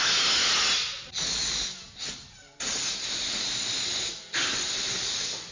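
Compressed air from a shop air hose's blow gun hissing loudly into a balloon to inflate it, in four long bursts with short pauses and a brief puff between them.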